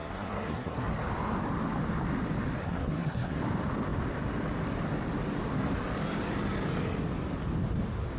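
Wind buffeting the microphone: a steady rushing noise that grows about a second in and eases near the end.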